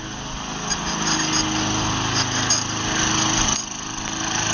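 A steady small-engine hum, with light rattling clicks from a bicycle and its front basket rolling over a concrete sidewalk.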